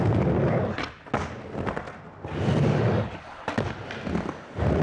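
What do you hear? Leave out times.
Skateboard wheels rolling over a wooden ramp, the rumble swelling and fading with each pass up and down the transitions. It is broken by sharp clacks of the board hitting the ramp and coping, about eight in all.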